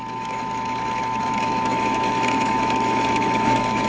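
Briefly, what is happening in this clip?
Benchtop drill press running steadily, its bit cutting into an epoxy-resin skateboard deck.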